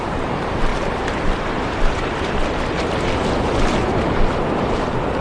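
Surf roaring as waves break over an offshore sandbar and wash up the beach, a steady rushing noise that swells and ebbs. Wind buffets the microphone with low rumbles.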